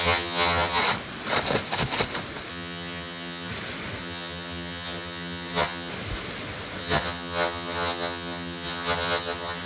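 Rough stones being set by hand into wet mortar: short gritty scrapes of stone on stone and grit, with a sharp click about six seconds in and another about a second later.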